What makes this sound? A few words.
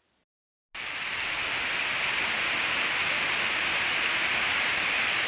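water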